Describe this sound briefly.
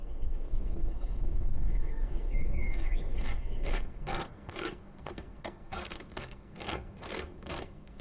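A low outdoor rumble with a few faint bird chirps.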